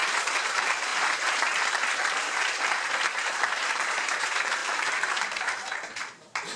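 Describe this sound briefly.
Audience applauding after a punchline.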